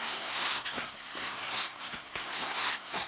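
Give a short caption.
Nylon shell of down gear rustling and swishing as it is handled and shifted close by, in irregular swells with a few small ticks.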